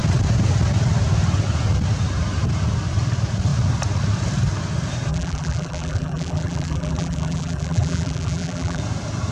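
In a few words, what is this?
background rumble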